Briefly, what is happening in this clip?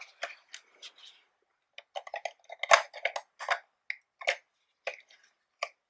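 Handling clicks and scrapes as an ImmersionRC Rapidfire receiver module in a red plastic case is pushed and seated into the Digidapter module bay on DJI FPV goggles.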